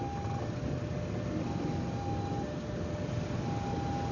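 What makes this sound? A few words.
level crossing alarm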